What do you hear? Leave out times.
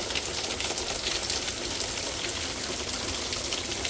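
Heavy thunderstorm rain pouring down steadily, a dense, even hiss of drops.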